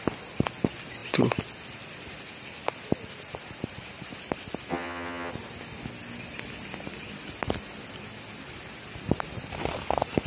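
Insects keeping up a steady, high-pitched shrill chorus, with scattered faint clicks and a few sharper single ticks over it.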